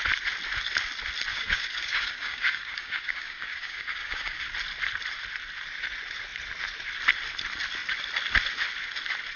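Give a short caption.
Sled dog running over creek ice and overflow, its paws slapping and splashing through shallow water, heard from a camera strapped to the dog's harness: a steady hiss with many quick taps and clicks.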